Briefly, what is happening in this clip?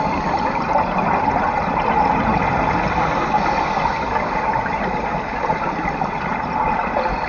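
Steady underwater water noise picked up by a camera in its dive housing: a rushing, gurgling wash that swells and fades a little.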